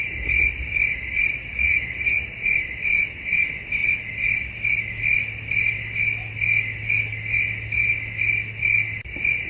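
A high-pitched chirp repeating very regularly, a little over two times a second, starting abruptly and running evenly throughout.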